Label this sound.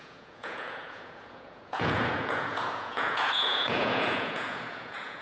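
table tennis ball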